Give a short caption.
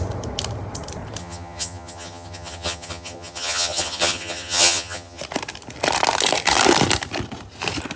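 A Prizm baseball cello pack's wrapper crinkling and tearing as it is ripped open by hand. It comes in loud crackling bursts.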